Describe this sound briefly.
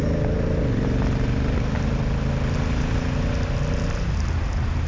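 Honda Africa Twin motorcycle engine running under way.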